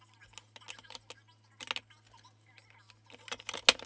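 Plastic makeup compacts clicking and clacking against each other and against a clear acrylic organizer as they are stacked into it. The taps come in small clusters, with the loudest clack near the end, over a low steady hum.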